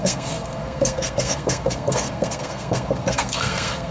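Felt-tip marker writing words on paper: a quick, irregular series of short strokes.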